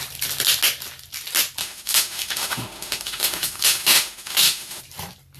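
Bubble-wrap packaging being pulled apart and unwrapped by hand: a string of separate sharp crinkles and tearing sounds, the loudest a little after four seconds in.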